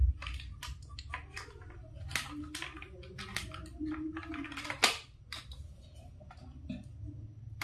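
Light clicks and knocks of a laptop motherboard and its plastic and metal parts being handled and pressed into the Lenovo IdeaPad 320's chassis, scattered throughout, with one sharper knock about four and a half seconds in.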